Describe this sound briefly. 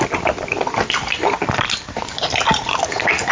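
Close-miked chewing of tooth-shaped gummy jelly candies: a steady run of quick mouth clicks and smacks as the gummies are bitten and chewed.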